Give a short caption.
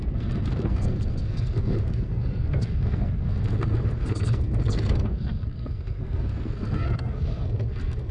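Wind buffeting the microphone over a steady rumble of mountain bike tyres on a dry dirt trail, with frequent sharp clicks and rattles from the bike jolting over bumps.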